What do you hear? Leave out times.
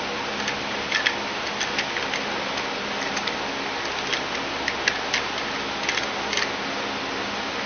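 Small metallic clicks and ticks of a dial indicator and its threaded adapter being handled and screwed into the timing plug hole of a Bosch VE diesel injection pump, over a steady background hum.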